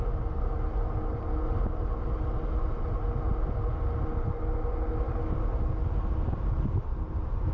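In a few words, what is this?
electric motorbike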